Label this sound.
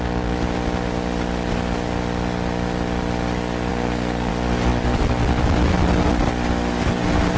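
drone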